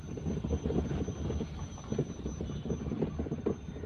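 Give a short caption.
Engine and road noise inside a moving car in slow town traffic, a steady low rumble full of small rattles and knocks.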